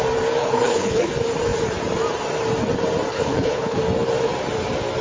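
Sport motorcycle engine running at steady revs, one unchanging tone, as the bike wades through seat-deep floodwater that churns around it.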